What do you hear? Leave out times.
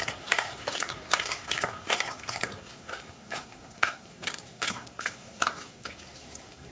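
Labrador retriever lapping a thick smoothie from a ceramic bowl.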